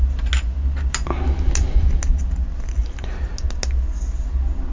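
Small plastic model-kit parts clicking against each other in the fingers as they are test-fitted: light, irregular clicks, the sharpest a little under two seconds in, over a steady low hum.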